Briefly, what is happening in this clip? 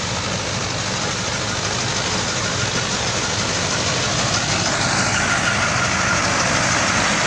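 Mahindra 585 Yuvo Tech Plus tractor powering a Balkar B-525 tractor-mounted combine harvester as it cuts and threshes ripe paddy.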